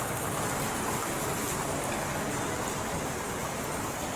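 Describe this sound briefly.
Water from an indoor fountain pool splashing steadily: an even, rain-like rushing hiss.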